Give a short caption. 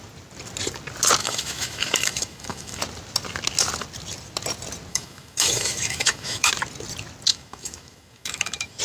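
Sea urchin being eaten: a metal spoon scraping and clicking against the spiny shell and a plastic dish, with chewing, heard as irregular sharp clicks and short crunches.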